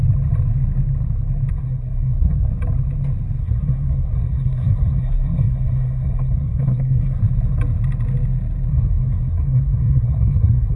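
Fishing boat's engine running steadily under way, a continuous low drone, with a few faint clicks scattered through it.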